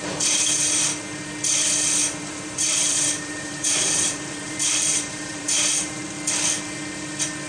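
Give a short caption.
CNC lathe turning the face of an aluminium disc blank with flood coolant, over a steady machine hum.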